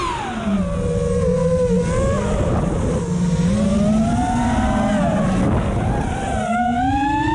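FPV racing quadcopter's brushless motors and propellers whining, the pitch sweeping down and up several times as the throttle changes through the manoeuvres.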